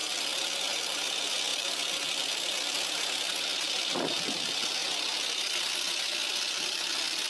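A steady hiss of background noise, with one short knock about three and a half seconds in as a loose brick is handled on the rubble beside the bottles.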